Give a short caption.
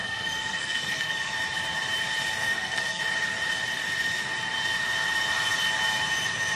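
A-10 Thunderbolt II's twin TF34 turbofan engines at takeoff power on the runway roll: a steady high whine over a low rumble, slowly growing louder.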